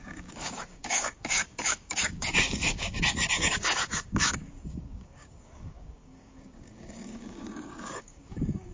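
Blue plastic sand mould scraped over sand on a plastic play table. A fast run of scraping strokes lasts about four seconds, then it goes quieter, with one more scrape near the end.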